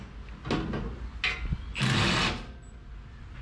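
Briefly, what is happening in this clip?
Cordless impact wrench on a swivel extension hammering in short bursts.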